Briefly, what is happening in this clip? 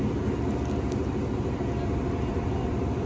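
An engine running steadily with a low hum, under footsteps crunching on gravel.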